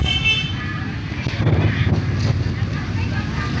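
Busy produce-market background: a steady low rumble of surrounding noise, with a brief voice in the distance just after the start.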